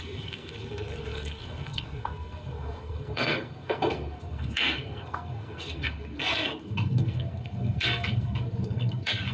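The last of the water poured into a wok trails off, then a long metal spatula stirs the liquid and knocks and scrapes against the wok several times, loudest about four and a half seconds in. A low steady hum comes in during the second half.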